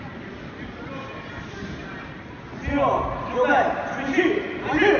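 Low murmur of a large sports hall, then from about two and a half seconds in several loud shouted calls, each falling in pitch, from people at the karate bout.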